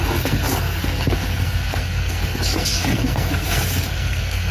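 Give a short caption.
A cardboard shipping box being opened and handled by hand: cardboard flaps and paper scrape and rustle in irregular crackles. A steady low hum runs underneath.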